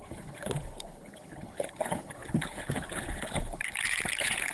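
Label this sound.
rapids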